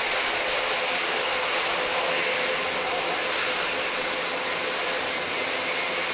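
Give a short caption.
Airbus A400M's four Europrop TP400-D6 turboprop engines running as the aircraft taxis past: a steady propeller tone over a broad engine hiss.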